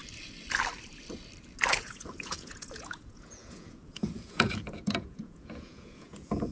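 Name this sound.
fish splashing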